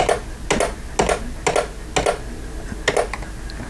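Computer keyboard keys struck six times at an even pace, each stroke a sharp double click of the key going down and coming back up. The Enter key is being pressed to accept the defaults at a series of terminal prompts.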